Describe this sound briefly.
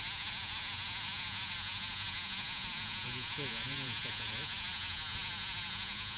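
A loud, steady high-pitched buzzing chorus of night insects.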